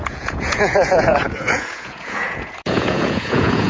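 Wind rush and road noise from a bicycle-mounted camera while riding a road bike, with a short burst of a man's laughter about a second in. The sound cuts off abruptly near three seconds and resumes with a different texture.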